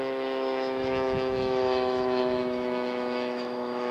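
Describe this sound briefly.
HSD Super Viper 105 mm electric ducted fan RC jet whining in flight, a steady multi-toned whine whose pitch slides slowly lower.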